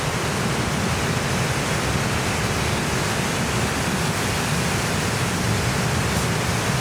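Rough sea waves breaking and washing over shoreline rocks, a steady, unbroken noise of surf and churning water.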